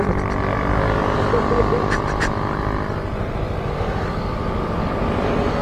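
Motor scooter engine running with a steady, even drone.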